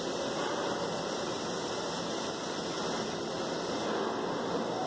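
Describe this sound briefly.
Steady, even noise of a carcass-processing hall's equipment, with no distinct knocks or tones.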